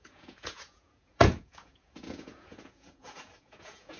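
Vinyl LP records in their cardboard jackets being handled, with one dull thunk about one and a half seconds in as a record is set down, and soft rustling and light knocks around it.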